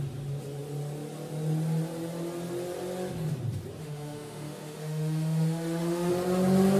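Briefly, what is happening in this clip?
Honda CB650R inline-four engine through a Mivv Delta Race slip-on exhaust.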